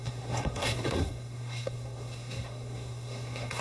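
A steady low hum with a few faint, short clicks scattered through it, about half a second to a second in and again shortly before the end.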